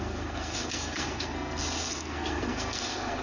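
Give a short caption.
Diesel farm tractor engine running at a steady low throb as it pulls a loaded firewood trailer over a rough forest track, with scattered sharp cracks and clicks.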